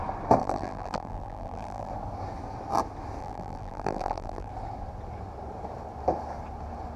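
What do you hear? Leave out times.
Boxes and cased guitars being handled and carried, with scattered knocks and bumps as they are picked up and set down, over a steady background hum.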